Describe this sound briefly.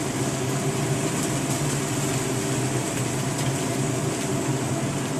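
Shrimp and lily bulb petals frying in oil in a wok, a steady sizzle under a constant mechanical hum.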